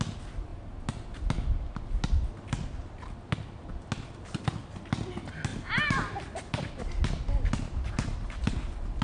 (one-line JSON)
{"title": "AfricanTide, Igglehorst, Dortmund - Corinas ball game...", "date": "2017-05-15 10:15:00", "description": "Corina is one of the ladies looking after the children at AfricanTide Igglehorst.", "latitude": "51.51", "longitude": "7.41", "altitude": "87", "timezone": "Europe/Berlin"}